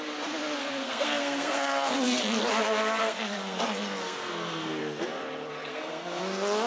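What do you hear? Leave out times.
Hillclimb race prototype's engine at high revs as the car passes close by, pitch climbing and breaking off at each gear change. The pitch steps down through several downshifts for a corner.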